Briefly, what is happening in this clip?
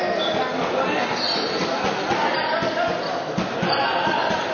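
Ball play on a hard court: a ball bouncing and being struck on the floor amid players' running, with voices calling out through most of it.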